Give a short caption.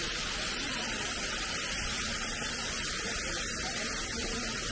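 A steady, even hiss with a low rumble beneath, unchanging throughout.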